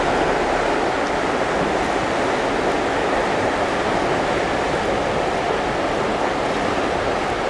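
A small river running fast just after a flood: a steady rushing of water with no let-up.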